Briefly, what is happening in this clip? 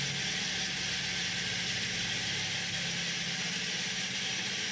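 Steady whirring noise with a low hum underneath, unchanging throughout.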